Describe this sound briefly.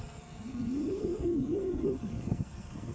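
A man's voice murmuring without clear words, in two stretches with a short pause between, over a steady low rumble.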